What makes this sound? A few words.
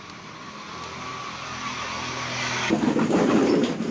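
vehicle engine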